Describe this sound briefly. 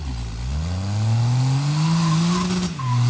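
Dodge Ram pickup's engine revved up and down over and over during a burnout.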